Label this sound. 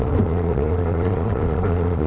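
engine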